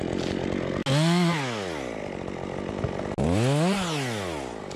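Stihl top-handle chainsaw cutting wood, revved up twice, its pitch each time rising and then falling back as it works through the cut.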